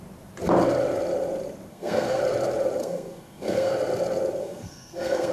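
Washing-machine universal motor spun by hand at its pulley, four times. Each flick sets the armature whirring, and it then coasts down and fades.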